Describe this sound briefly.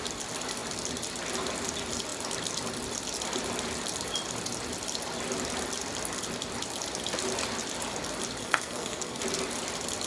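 Kitchen tap running steadily into a sink.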